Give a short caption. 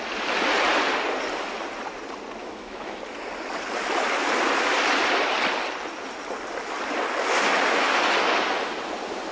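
Atlantic surf breaking on a sandy beach.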